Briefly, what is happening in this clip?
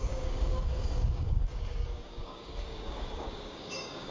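Stockholm metro train running through the station.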